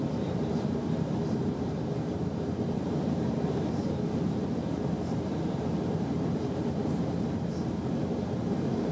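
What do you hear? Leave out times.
Steady jet engine and airflow noise inside the cabin of an Airbus A319 climbing after takeoff, an even low rumble that holds level throughout.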